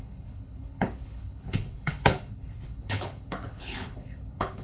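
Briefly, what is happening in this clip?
Kitchen knife slicing basil leaves on a bamboo cutting board: irregular sharp knocks of the blade on the board.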